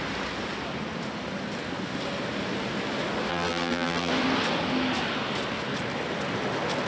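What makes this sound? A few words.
bus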